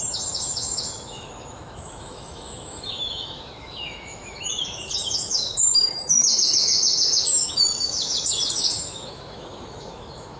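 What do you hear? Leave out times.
Birds singing.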